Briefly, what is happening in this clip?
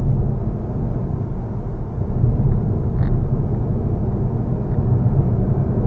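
Steady low rumble of a car driving at road speed, tyre and engine noise heard inside the cabin, with a few faint clicks.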